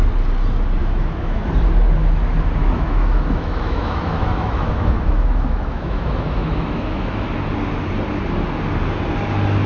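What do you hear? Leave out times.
Street traffic.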